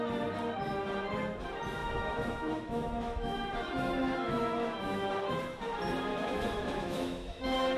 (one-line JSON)
{"title": "brass and natural fade (A.Mainenti)", "latitude": "41.04", "longitude": "-7.81", "altitude": "573", "timezone": "Europe/Berlin"}